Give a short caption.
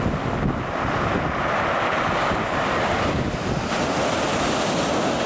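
Ocean surf breaking and washing up a sand-and-pebble beach.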